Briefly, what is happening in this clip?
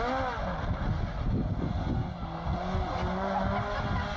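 Stunt car's engine revving up and down in quick swoops as it spins tight doughnuts, with tyres squealing on tarmac.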